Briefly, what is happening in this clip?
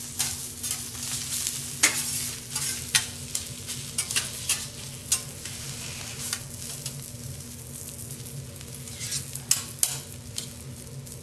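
Egg sizzling on a hot steel teppanyaki griddle while metal spatulas scrape and clack against the plate, over a steady low hum.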